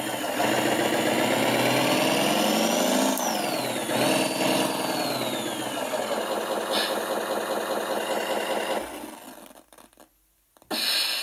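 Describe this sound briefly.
Simulated engine sound from an ESP32 RC sound and light controller.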